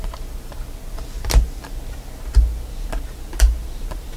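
Stack of Panini Select football cards being flipped through by hand: a light click each time a card is slid to the back of the stack, with three louder clicks about a second apart and softer ticks between.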